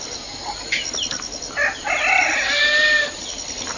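A rooster crowing once, a drawn-out call of about a second and a half starting about two seconds in. A sharp click at the very start.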